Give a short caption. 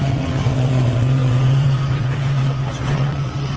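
Snowmobile engines running, with a steady low engine note throughout.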